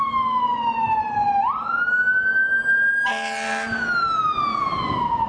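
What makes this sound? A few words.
siren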